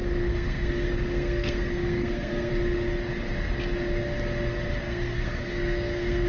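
Subway station ambience: a steady mechanical hum with two held tones over a low rumble, and a couple of faint clicks.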